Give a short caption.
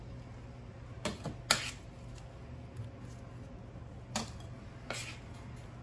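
Cake decorating tools and utensils handled on a work counter: scattered sharp clicks and knocks as things are picked up and set down.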